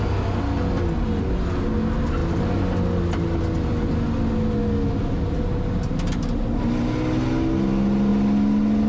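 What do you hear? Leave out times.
Worked Jaguar V12 race engine in a TWR-tribute XJS, heard from inside the cabin at full racing speed.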